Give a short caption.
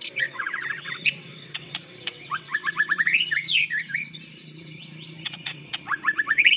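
White-rumped shama singing in five quick bouts of rapid repeated notes and rising whistled sweeps, with short pauses between phrases.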